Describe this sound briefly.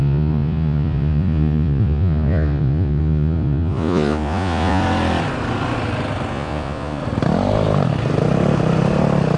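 Onboard sound of off-road riding on a dirt trail: a single-cylinder engine running and revving up and down, with the clatter of the machine over rough ground.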